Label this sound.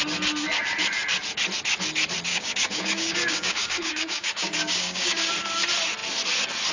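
sandpaper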